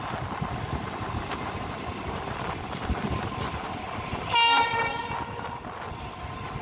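Indian Railways passenger train running, a steady rumble with wind on the microphone, and one short blast of the locomotive's horn about four and a half seconds in.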